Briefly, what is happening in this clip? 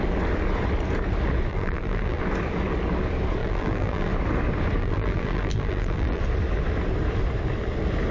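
Steady rushing wind noise on the microphone of a camera riding along on a mountain bike.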